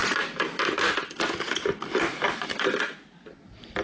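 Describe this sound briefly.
Hard plastic handling noises: irregular clicks, scrapes and crinkling as a motorcycle helmet visor is handled and worked onto the helmet's side pivot plates.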